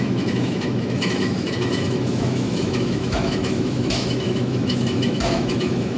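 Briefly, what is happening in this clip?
Steady low hum and rumble of supermarket background noise, with a few light clicks scattered through it.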